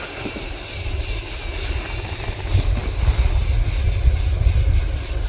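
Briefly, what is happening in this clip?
Wind buffeting the microphone.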